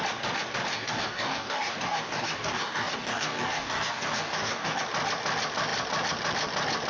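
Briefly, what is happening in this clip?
Circa-1918 Blaisdell four-stroke engine-compressor (65 hp, 180 rpm) running.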